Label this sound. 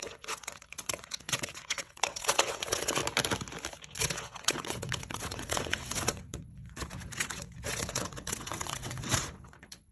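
paper and plastic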